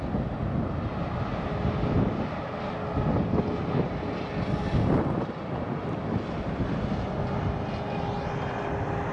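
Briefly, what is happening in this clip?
Steady rumble of freeway traffic, with faint steady whines at times, mixed with wind on the microphone.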